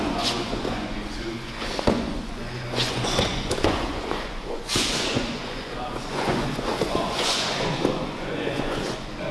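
Brazilian jiu-jitsu grappling on mats: repeated thuds and scuffling as bodies and cotton gis shift and hit the mat, with voices at times in between.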